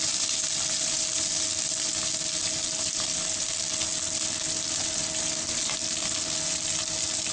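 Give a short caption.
Chopped onion and bell peppers sizzling steadily as they are sautéed in a pot, stirred with a wooden spatula that scrapes lightly now and then.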